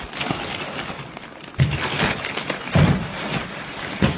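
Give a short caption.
Plastic bags rustling and crinkling as they are handled and opened, with scattered knocks.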